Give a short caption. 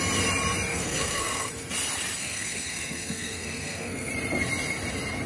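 Amtrak Superliner bilevel passenger cars rolling past, their wheels on the rails making a steady rumble with a few faint, thin, high tones running over it.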